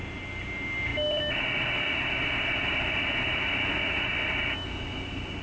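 Dial-up modem handshake over a phone line as a Windows 95 PC connects to the Microsoft Network: a steady high tone, a brief chord of tones a little over half a second in, then a loud rushing hiss that drops to a quieter hiss near four and a half seconds in.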